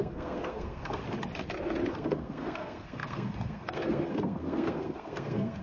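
Rowing eight under way: water rushing along the hull and oars working the water, swelling about every two seconds with each stroke, with short knocks from the oars and gates.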